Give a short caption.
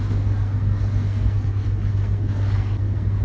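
A steady low hum, with a few faint rustles and clicks as denim clothing is put on and adjusted.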